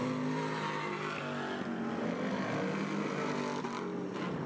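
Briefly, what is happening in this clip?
Dirt-track race car's V8 engine running hard as it laps the oval, its pitch rising and falling again and again as it goes off and back on the throttle.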